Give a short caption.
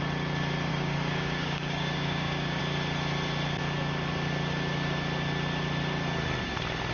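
Fire engine's diesel engine running steadily, pumping water to the hoses.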